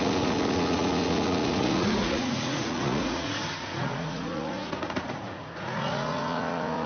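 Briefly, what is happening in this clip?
Turbocharged LS V8 engines in Chevrolet pickup drag trucks running at full throttle, engine pitch climbing.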